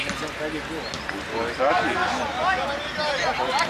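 Footballers' and coaches' voices calling out across a training pitch, with a few sharp thuds of a football being kicked.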